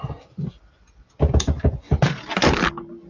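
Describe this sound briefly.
A plastic paper trimmer being handled.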